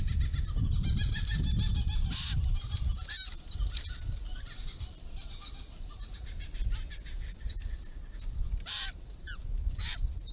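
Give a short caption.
White-winged choughs calling at close range.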